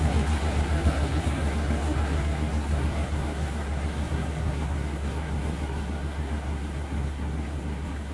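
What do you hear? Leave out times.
Kubota SR40 mini combine harvester's diesel engine and machinery running steadily while it harvests rice, growing gradually fainter as the machine moves away.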